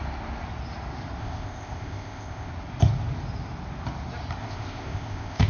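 Two sharp thuds of a soccer ball being kicked, about two and a half seconds apart, over a steady low rumble.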